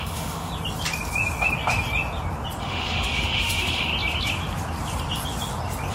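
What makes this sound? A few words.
bird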